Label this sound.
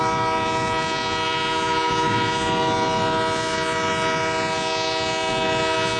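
train horn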